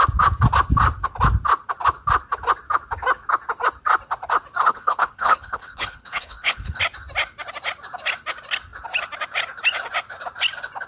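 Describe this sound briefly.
Partridge calling.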